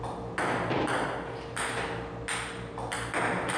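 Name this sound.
ping-pong ball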